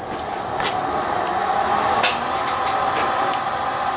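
Bridgeport milling machine running, its spindle turning a fly cutter, with a steady high-pitched whine that sets in just after the start, and a few faint clicks.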